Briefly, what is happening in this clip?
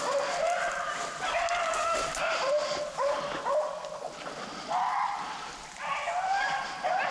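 A pack of rabbit hounds baying on a rabbit's scent trail, many short yelping barks overlapping one another.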